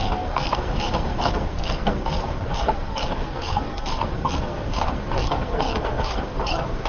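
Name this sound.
ratchet wrench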